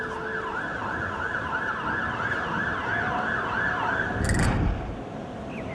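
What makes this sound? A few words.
siren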